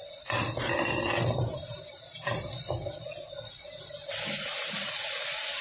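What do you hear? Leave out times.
Pot of chard in spiced tomato sauce simmering with a steady hiss.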